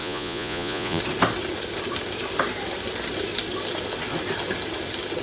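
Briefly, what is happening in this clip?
Chunks of baby aubergine frying over high heat in a stainless steel sauté pan: a steady sizzle. A few light knocks sound now and then.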